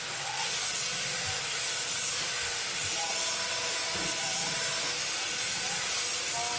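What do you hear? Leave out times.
Cordless drill on its lowest speed spinning a spring-loaded fine-stone cylinder hone in the oiled cylinder of a Kohler Courage 18 hp engine: a steady rubbing of the stones on the bore, with a faint drill-motor whine that comes and goes. The hone is cutting fresh cross-hatch into a cylinder wall that had rusted and gummed up.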